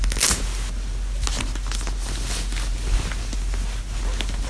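Doll clothes being handled: fabric rustling and small clicks, with one short, sharp noise, the loudest sound, about half a second in.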